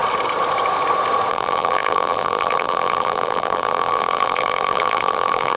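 Underwater ambience picked up through a camera housing: a steady hum with scattered quick ticks and short high chirps.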